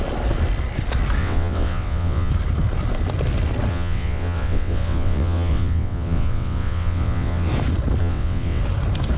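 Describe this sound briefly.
Wind buffeting the microphone while riding an electric mountain bike, with a steady rush of tyre and trail noise and a few short knocks from the bike over bumps.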